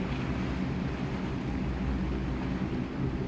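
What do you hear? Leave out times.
A boat's engine running steadily as the boat moves along, a low drone under a rush of water and wind noise.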